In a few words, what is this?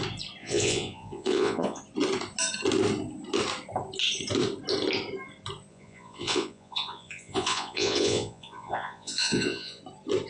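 spoon on bowl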